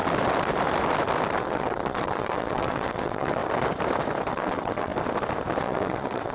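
Wind rushing over the microphone of a motorcycle riding at road speed: an uneven, unbroken rush of noise with no engine note standing out.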